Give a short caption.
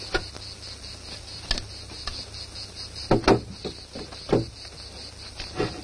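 Steady chirring of insects throughout.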